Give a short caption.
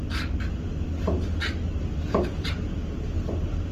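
Large kitchen knife slicing raw chicken breast on a cutting board: about ten irregular taps and short scrapes of the blade, over a steady low hum.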